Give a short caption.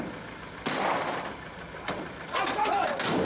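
A few short thumps and shouts.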